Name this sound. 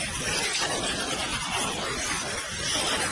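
gloved hands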